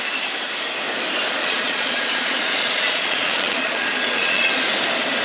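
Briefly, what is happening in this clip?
Double-stack container train rolling past: a loud, steady rumble of steel wheels on rail, with faint high wheel squeal and occasional clicks over the rail joints.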